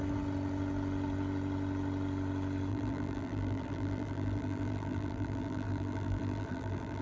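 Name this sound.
car engine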